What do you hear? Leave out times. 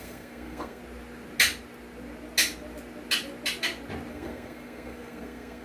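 Close-up eating sounds.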